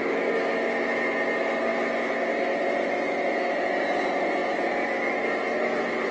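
Radio-controlled scale model Cat 993K wheel loader running with a steady mechanical whir that holds an even level throughout.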